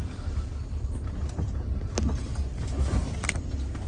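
Low, steady rumble of a 2021 Range Rover Velar 3.0 V6 creeping slowly along an off-road track, heard from inside the cabin, with a couple of faint clicks about two and three and a half seconds in.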